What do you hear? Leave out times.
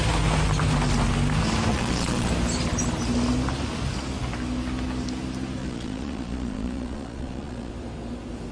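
Car engine running as an old estate car drives close past and away, fading steadily.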